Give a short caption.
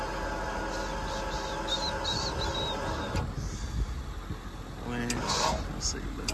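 Venturo crane on a Ford F550 service truck running as its boom is worked.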